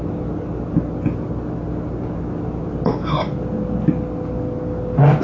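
Close-up eating sounds: a few small clicks and smacks while she eats, with a sharper click about two and a half seconds in and a louder pair of mouth smacks near the end.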